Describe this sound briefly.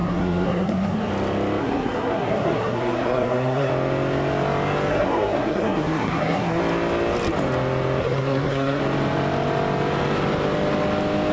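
BMW E46 M3's S54 straight-six engine under full throttle, heard from inside the cabin, its pitch climbing through the gears.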